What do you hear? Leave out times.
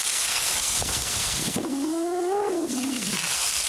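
Wind rushing over the microphone and skis scraping on packed snow while skiing downhill.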